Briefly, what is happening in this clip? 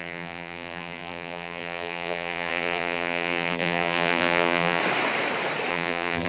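Small sea waves washing over a rocky shore.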